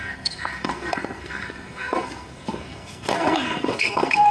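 Tennis ball struck by racquets and bouncing on a hard court: several sharp hits spread through the rally. Loud pitched calls come in about three seconds in and are the loudest sound near the end.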